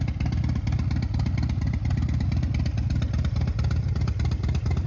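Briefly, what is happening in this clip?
Harley-Davidson CVO Fat Bob's 110 cubic inch Screamin' Eagle V-twin engine idling steadily through its chrome exhaust, a deep, even exhaust beat.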